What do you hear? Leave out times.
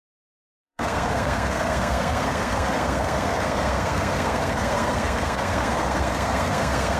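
Water pouring over a low weir in a continuous, steady rush.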